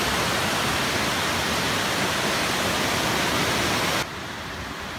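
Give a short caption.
Water pouring over a river weir: a loud, steady rush.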